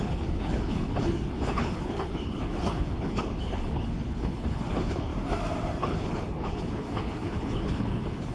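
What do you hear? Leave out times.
Freight cars rolling past close by: a steady rumble of steel wheels on rail, with clickety-clack and sharp clicks now and then as the wheels cross the rail joints.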